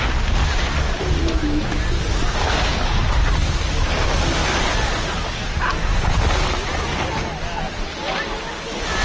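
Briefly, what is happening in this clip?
Skis swishing and scraping through soft, lumpy mogul snow, with wind buffeting the microphone in a low rumble that rises and falls.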